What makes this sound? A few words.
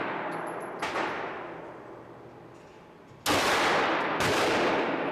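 pistol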